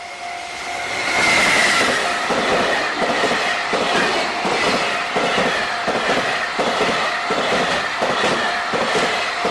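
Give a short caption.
A long container freight train passing close at speed, loud, its wheels clattering in a regular rhythm over the rail joints.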